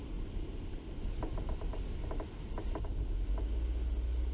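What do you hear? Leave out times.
Steady low rumble of wind buffeting the microphone, together with a car's running and tyre noise on a wet, sand-covered road, with scattered clicks through it.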